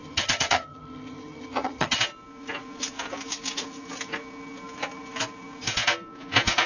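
Electric welding arc crackling in five short bursts of under a second each, tack welds on the steel trailer frame, with a steady hum between them.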